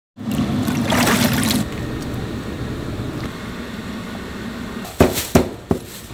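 Liquid splashing and running as braised pig's trotters are lifted out of a steaming pot of braising liquid, then, from about two-thirds of the way in, a run of about seven sharp chops of a cleaver through braised pig's tail onto a cutting board.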